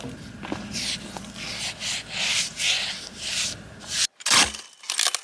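Paintbrush stroking clear wood oil onto a timber post: a run of dry, swishing brush strokes, about two a second.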